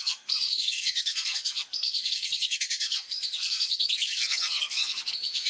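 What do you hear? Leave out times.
Many whistling ducks calling at once: a dense, unbroken chorus of overlapping high whistles.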